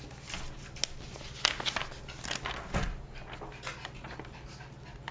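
Paper rustling as a folded instruction manual is opened out and handled, with scattered short clicks and light knocks, over a steady low hum.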